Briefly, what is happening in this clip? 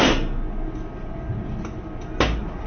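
Steel roller chain clinking and clanking against a steel workbench and bar as it is handled. There are irregular sharp metal clicks.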